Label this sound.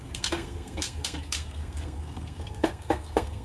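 cleaver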